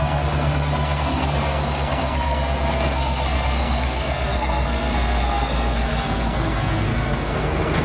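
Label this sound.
locomotive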